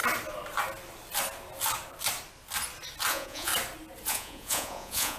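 Kitchen knife chopping celery and coriander on a cutting board, in quick regular strokes of about two a second.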